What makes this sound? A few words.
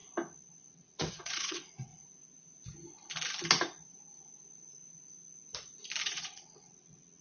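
torque wrench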